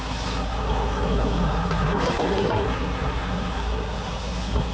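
Cat 310 excavator working, its diesel engine running steadily under a hydraulic whine whose pitch shifts as the bucket moves. A few sharp metal clanks come a little over two seconds in.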